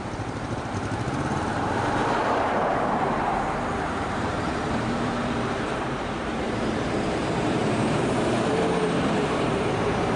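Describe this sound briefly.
Passenger coaches rolling away over the rails with a clickety-clack.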